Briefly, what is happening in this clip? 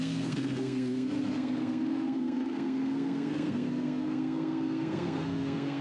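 Ferrari race cars' engines at racing speed, one car after another passing through the corner. Their pitch climbs and drops in steps as the drivers shift gears, loud and continuous.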